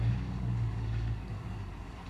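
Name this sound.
car engine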